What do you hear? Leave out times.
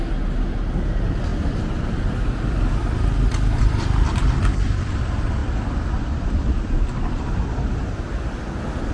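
City street traffic: cars running on the road at an intersection, a steady low rumble of engines and tyre noise.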